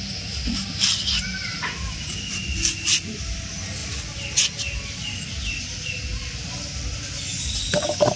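A potato being cut with a blade, heard as a few scattered sharp clicks, while birds chirp in the background.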